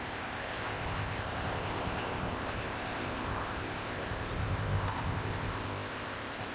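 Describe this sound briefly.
Traffic on a rain-wet city avenue: a steady hiss of tyres on wet pavement, with the low rumble of passing buses and other vehicles swelling up several times.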